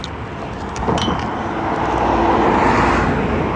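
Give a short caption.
A road vehicle passing on the bridge.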